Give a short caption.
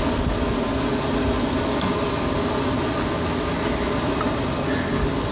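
Steady mechanical hum holding several low tones, with a few light metallic clicks and scrapes of a spatula on a flat steel griddle as parathas are turned.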